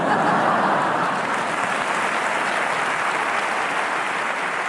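Theatre audience applauding after a punchline: dense clapping that swells in quickly and then holds steady, easing slightly near the end.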